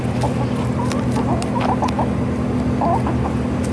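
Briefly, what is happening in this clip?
Chickens feeding on spinach leaves scattered over dirt: light, irregular pecking taps and scratching.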